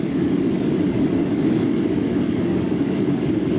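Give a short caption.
Steady low rumble of a Boeing 737-800 heard from inside the passenger cabin: its CFM56 jet engines and the rush of air and rolling noise carried through the fuselage, without change in level.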